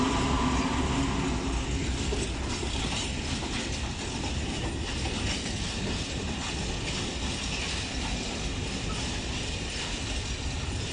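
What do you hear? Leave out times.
A PKP Cargo ST44 diesel locomotive, the Soviet-built M62 with a two-stroke V12, passes by.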